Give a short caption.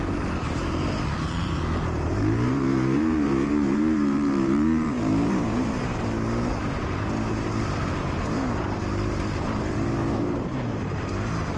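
KTM 350 XC-F single-cylinder four-stroke dirt bike engine heard from the rider's helmet, revving up and down with throttle and gear changes, with wind rush. The pitch climbs and drops repeatedly.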